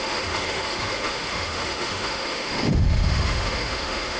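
Battery-powered toy blender's small motor whirring steadily, with a faint high whine. About three seconds in there is one loud low thump.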